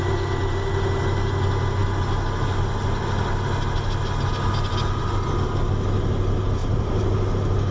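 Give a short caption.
1989 Mack Superliner's E9 V8 diesel running steadily as the truck drives down the road, heard from inside the cab.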